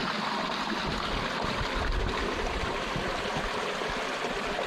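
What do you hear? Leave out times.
A small stream running steadily, a continuous rushing hiss of water.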